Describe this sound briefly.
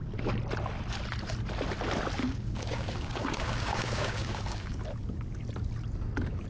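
A hooked fish splashing at the surface beside a kayak as it is grabbed by hand.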